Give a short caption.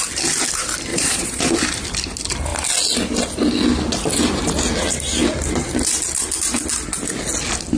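Crisp panipuri shells crunching irregularly as they are bitten and chewed, with occasional clinks of plates and utensils.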